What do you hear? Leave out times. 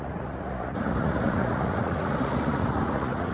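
Road traffic and engine noise.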